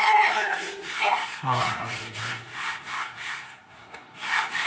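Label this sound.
scrubbing brush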